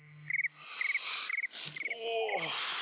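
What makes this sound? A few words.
chirping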